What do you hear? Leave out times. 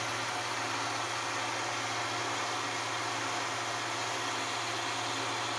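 Countertop blender motor running steadily at one speed, blending fruit, water and shake powder into a smoothie.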